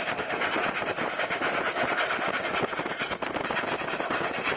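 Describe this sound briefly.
Union Pacific 844, a 4-8-4 steam locomotive, running hard at speed: its exhaust beats come so fast that they run together into a steady chuffing, mixed with the noise of the train on the rails.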